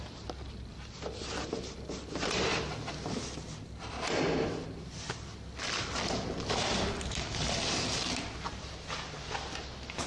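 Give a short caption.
Irregular knocks and clatter.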